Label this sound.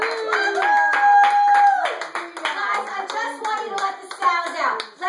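clapping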